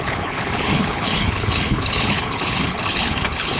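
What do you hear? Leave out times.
Wood lathe running while a hand-held chisel scrapes and cuts into a spinning wooden bed leg, a steady motor sound under the rasp of the tool.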